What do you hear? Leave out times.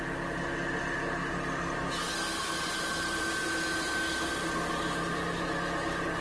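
A stone-cutting machine with a 15-inch circular blade, belt-driven and water-fed, running steadily with a whine.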